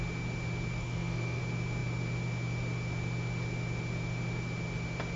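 Steady hiss with a low electrical hum and a thin, high, steady whine: the recording's background noise while nobody speaks. There is one faint click near the end.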